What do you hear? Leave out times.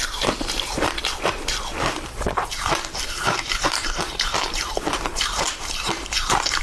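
Ice being crunched and chewed close to a clip-on microphone.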